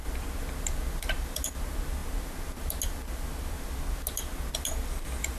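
Computer mouse clicking: a dozen or so irregular clicks, some in quick pairs like double-clicks, over a steady low electrical hum.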